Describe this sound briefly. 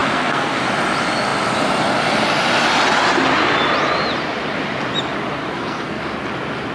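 Steady outdoor background noise with small birds chirping again and again.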